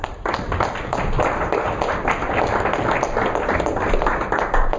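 Audience applauding: many hands clapping, dying away at the end.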